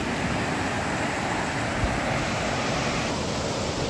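Steady rush of river water running over a shallow, rocky riffle.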